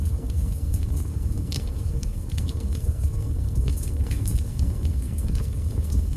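Birch logs burning in a fireplace: scattered sharp crackles and pops over a steady low rumble of the flames, with one stronger pop about one and a half seconds in.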